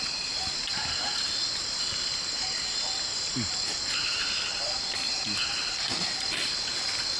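Steady chorus of crickets and other night insects, a continuous high trill, with a few faint clicks and taps scattered through it.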